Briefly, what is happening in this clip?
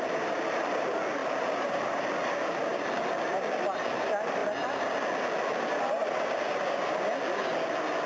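S gauge model trains running on the layout under steady crowd chatter.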